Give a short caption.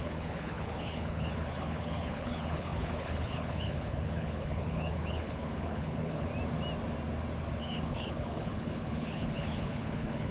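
Twin-engine Airbus A320 jet climbing away after takeoff, heard as a steady low rumble of its engines from a distance. Short high chirps come again and again throughout.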